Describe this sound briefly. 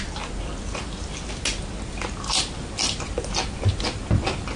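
A man chewing a mouthful of minced buffalo larb.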